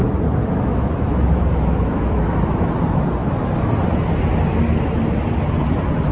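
City street ambience: a steady low rumble of road traffic, swelling slightly partway through, with two faint ticks about five and a half seconds in.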